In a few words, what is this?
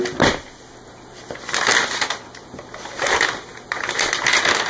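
book pages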